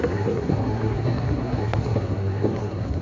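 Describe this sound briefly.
Riding noise from a moving rickshaw van on a rough village road: a steady rumble with scattered rattles and knocks.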